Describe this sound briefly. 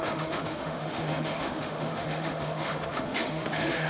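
Hand scrubbing of a worn hiking boot: soft, irregular rubbing and scratching strokes over a steady low hum.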